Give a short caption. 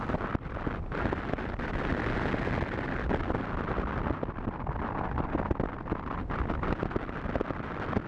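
A Ford Fiesta driving on a snow-covered road, heard from outside the car by the door mirror. A low engine and road rumble comes first.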